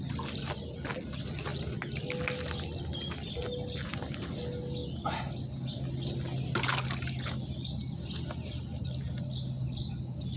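Outdoor ambience: faint bird chirps over a steady low hum, broken by two sharp clicks, the louder about six and a half seconds in.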